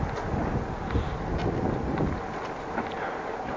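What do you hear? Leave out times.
Wind buffeting the microphone during a bicycle ride: an uneven rumble over road and street noise, with a few light clicks.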